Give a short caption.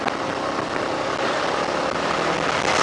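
Motorcycle ride heard through an action camera's built-in microphone: a steady rush of wind and road noise with the engine running underneath, and scattered sharp crackles.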